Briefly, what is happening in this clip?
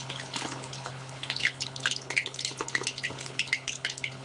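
Soya chunk pakoras deep-frying in hot oil in a wok: dense sizzling and crackling, with occasional clinks of the wire skimmer against the metal.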